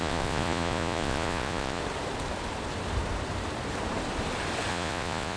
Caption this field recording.
On the coast, Sound of the waves, Very hot weather, Zoom H6+ Rode NT4